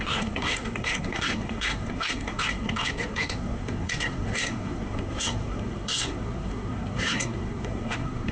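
Short, irregular scraping strokes on hard plastic, many in quick succession at first and then fewer and further apart. Paint is being scraped off a plastic model kit part down to bare plastic so the glue will stick.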